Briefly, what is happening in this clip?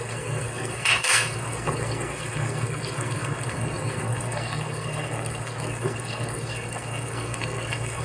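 Kitchenware clinking a few times over a steady low hum.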